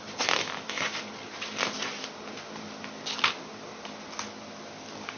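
Pages of a children's picture book being handled and turned: a run of short paper rustles and flaps, with a sharp knock at the start.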